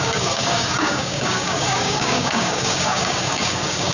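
Noodles sizzling on a flat iron teppanyaki griddle as two metal spatulas toss them, with sharp, irregular clacks of spatula on the plate; the loudest comes about a second in.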